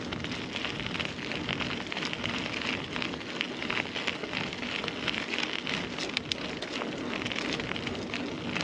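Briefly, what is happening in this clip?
Carrera Hellcat mountain bike's tyres rolling over a rough trail surface: a steady crackling hiss peppered with small clicks and rattles.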